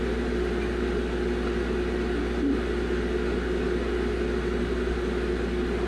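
Steady mechanical hum of a motor or fan running, with a brief small knock about two seconds in.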